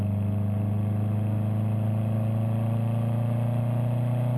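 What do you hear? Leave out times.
Exhaust of a Mazdaspeed3 with the resonator deleted, heard right beside the tailpipe while driving.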